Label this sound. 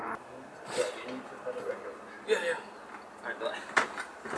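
voices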